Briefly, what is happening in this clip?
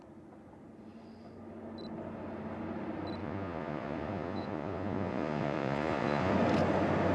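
Passenger train passing over a stone arch viaduct.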